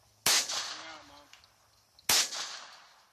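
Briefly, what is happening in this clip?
Three semi-automatic pistol shots.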